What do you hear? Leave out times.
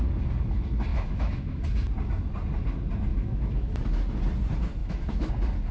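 Passenger train coach running on the line, heard from on board: a steady heavy low rumble of wheels on rail with scattered short clicks and knocks.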